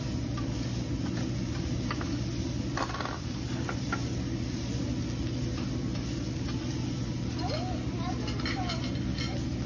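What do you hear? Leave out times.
Fried rice sizzling on a steel teppanyaki flat-top griddle while a metal spatula scrapes and flips it, with occasional taps of the spatula on the steel.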